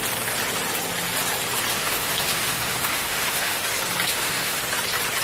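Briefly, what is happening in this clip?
Steady rain falling, a faint even hiss with scattered small drop ticks, over a faint low drone.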